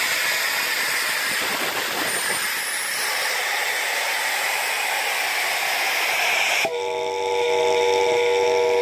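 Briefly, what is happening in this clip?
Steam hissing hard from a small vertical steam boiler's venting pop-off valve as it is tested under pressure.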